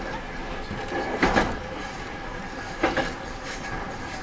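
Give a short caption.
Running sound of a 311 series electric multiple unit heard from inside the car.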